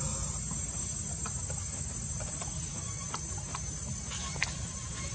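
Steady high-pitched insect drone over a low steady rumble, with a few faint scattered clicks.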